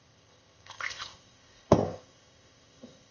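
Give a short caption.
Handheld milk frother whirring in a stainless steel pitcher, churning milk into foam with a steady, watery sound.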